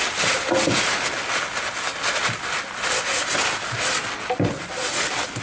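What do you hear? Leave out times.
Gloved hands handling a metal paint can on a wooden workbench.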